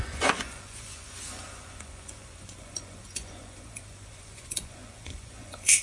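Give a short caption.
Round-nose pliers clicking and scraping on a small wire spring held in a bench vise as its hook is bent.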